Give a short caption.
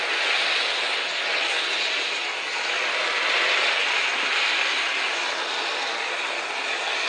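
Hose-fed gas torch burning with a steady rushing hiss while its flame heats waste oil brushed onto the wooden boat planks so that it soaks in.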